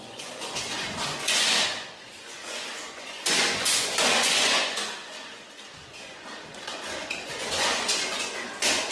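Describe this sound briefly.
Swords clanging against round metal shields in kalaripayattu sword-and-shield sparring: quick, irregular clusters of metallic strikes, each clash ringing briefly, with short pauses between exchanges.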